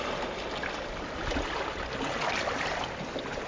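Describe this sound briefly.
Sea water washing and trickling over shoreline rocks, a steady rushing hiss with a few faint splashes.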